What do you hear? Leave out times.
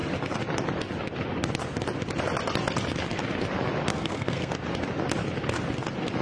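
Fireworks display: a dense, unbroken barrage of bangs and crackles that goes on without a pause.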